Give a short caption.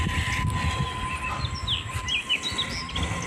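Outdoor rural ambience.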